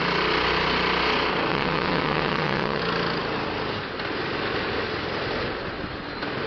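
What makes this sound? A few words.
go-kart engine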